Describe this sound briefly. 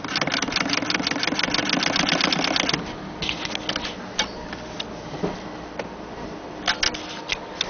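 Willcox & Gibbs hand-cranked chain-stitch sewing machine stitching through fabric.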